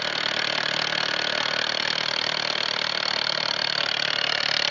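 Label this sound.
hammer drill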